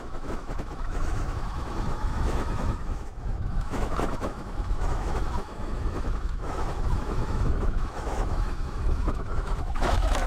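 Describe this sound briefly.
Sur Ron X electric dirt bike ridden over a rough dirt trail, picked up by a microphone sitting loose inside the rider's helmet: heavy rumble and buffeting with frequent knocks and rubbing of the mic, over a steady high whine from the bike.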